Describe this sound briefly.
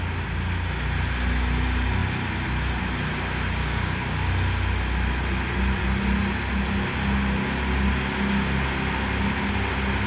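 Can-Am 1000 quad's Rotax V-twin engine running steadily as it rides through a stone tunnel, its note shifting a little now and then with the throttle, over a steady hiss of tyre and riding noise.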